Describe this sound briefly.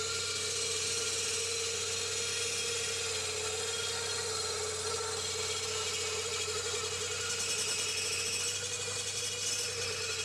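Tractor-driven buzz saw, a large circular blade powered by a Farmall Cub, spinning with a steady whine as a log is pushed through it by hand.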